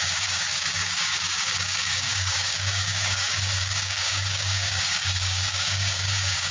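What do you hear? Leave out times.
Raw chicken pieces sizzling in hot oil with fried onions in a pot, a steady hiss.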